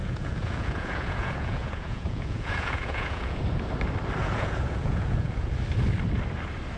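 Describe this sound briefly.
Wind buffeting the microphone of a skier going downhill, with the hiss and scrape of skis on packed snow that swells and fades with each turn.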